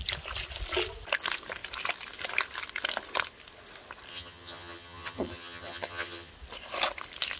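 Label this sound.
mud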